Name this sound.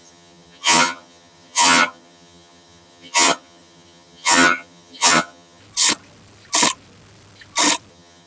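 fabric rustle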